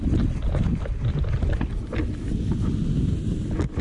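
Wind buffeting the microphone during a tandem paraglider landing: a loud, low, gusting rumble with a few scattered knocks.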